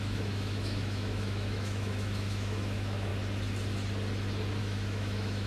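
Aquarium pump humming steadily with a low, even drone, under a faint hiss of running water.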